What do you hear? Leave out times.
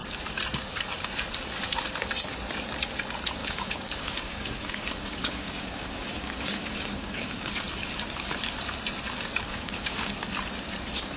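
Wild boar eating scattered maize: faint crunching and rooting clicks over a steady hiss.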